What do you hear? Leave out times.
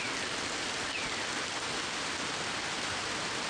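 Heavy tropical rain falling steadily on garden foliage and surfaces. A bird gives a few falling whistled notes over it.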